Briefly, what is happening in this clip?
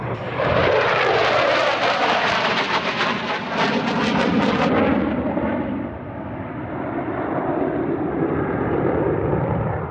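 Military jet fighter passing low overhead.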